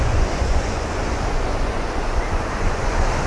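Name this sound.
ocean waves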